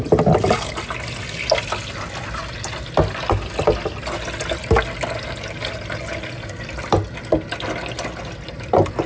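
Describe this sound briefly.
Running water and plastic clatter as a PetSnowy pet water fountain's plastic water tray and filter are taken off and rinsed by hand, with many sharp knocks of the plastic parts.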